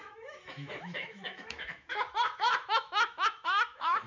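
Young women laughing: low chuckling at first, then, about two seconds in, a hard fit of laughter in loud, rapid bursts of about four a second.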